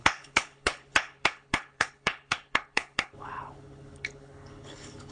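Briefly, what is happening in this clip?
Close-up chewing of a bite of steak.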